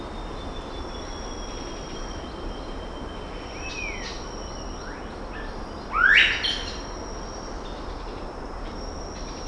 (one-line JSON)
{"title": "Vunisea-Namara Road, Kadavu Island, Fidschi - Forest on Kadavu at ten in the morning", "date": "2012-06-28 10:00:00", "description": "Recorded with a Sound Devices 702 field recorder and a modified Crown - SASS setup incorporating two Sennheiser mkh 20 microphones.", "latitude": "-19.04", "longitude": "178.17", "altitude": "120", "timezone": "Pacific/Fiji"}